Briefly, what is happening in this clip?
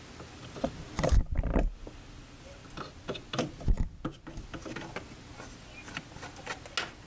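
Handling noise: scattered light clicks and knocks of small plastic toys and the camera being moved by hand.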